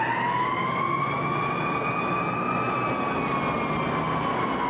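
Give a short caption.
Fire engine's Federal Q2B mechanical siren wailing.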